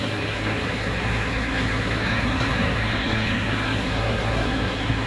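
1999 John Deere 4200 compact tractor's diesel engine running steadily as the tractor drives up, growing louder as it approaches; the brush hog is not yet engaged.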